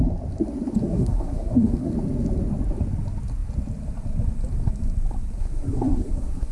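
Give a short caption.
Muffled underwater water noise picked up by a camera held beneath the surface: a continuous low rumble, with almost nothing in the higher pitches.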